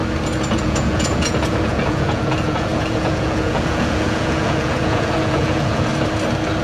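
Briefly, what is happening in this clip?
A steady mechanical hum that holds a few even tones.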